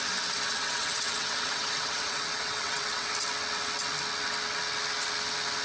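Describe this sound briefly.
Amada HA-250 horizontal metal-cutting band saw running with its blade in a metal workpiece: a steady hum under the hiss of the blade cutting.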